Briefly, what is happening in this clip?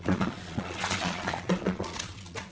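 A kitten splashing and scrambling in foamy bathwater.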